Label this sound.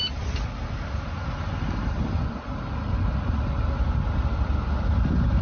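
truck engine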